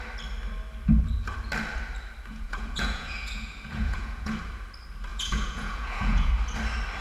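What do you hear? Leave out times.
Squash rally.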